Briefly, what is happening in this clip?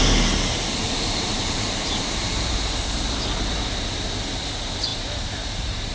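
Class 150 diesel multiple unit approaching over the points.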